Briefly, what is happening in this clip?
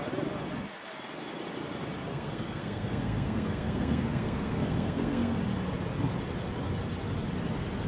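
Road traffic on a city street: cars and motorcycles passing, a steady wash of engine and tyre noise that swells and fades as vehicles go by.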